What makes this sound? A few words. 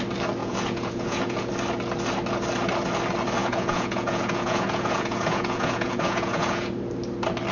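spoon stirring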